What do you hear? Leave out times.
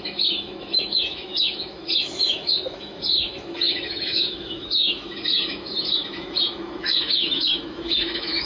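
A flock of house sparrows chirping from a video played through computer speakers: dense, rapid, overlapping chirps that go on without a break, over a steady low hum.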